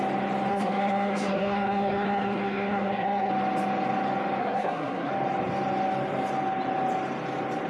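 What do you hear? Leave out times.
Steady indoor background hum: two constant tones, one low and one higher, over an even hiss, with a few faint ticks now and then.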